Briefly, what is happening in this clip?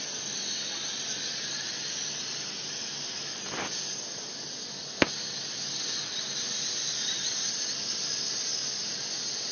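NiGHT LiONS TECH N227 toy quadcopter's four small propeller motors whirring with a high, steady whine that drifts a little in pitch as it flies.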